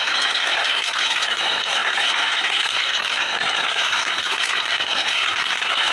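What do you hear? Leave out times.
Small toy RC cement mixer truck driving over rough, gritty concrete: its plastic wheels and battery drive motor make a steady rattling, crunching whir.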